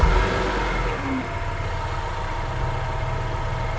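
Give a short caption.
An engine starts up with a quick rev.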